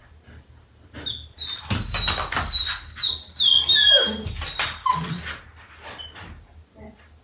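Young puppies whimpering and yipping in a run of short, high-pitched squeals that fall in pitch, dying away about two-thirds of the way through.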